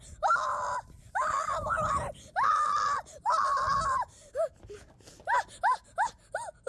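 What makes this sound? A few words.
child's voice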